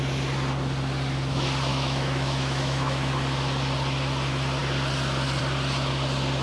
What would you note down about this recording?
workers cleaning a monument with water pressure cleaner